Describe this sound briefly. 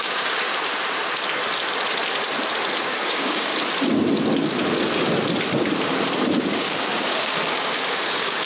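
Heavy downpour falling steadily, a loud even hiss of rain.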